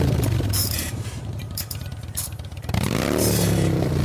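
A motor running with a steady low hum, revving up about three seconds in.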